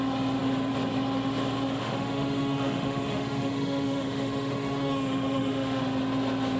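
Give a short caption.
Tractor-driven Celmak forage harvester chopping standing corn and blowing the chopped silage out of its spout, with the tractor engine working under load: a loud, steady machine drone with a constant-pitch hum.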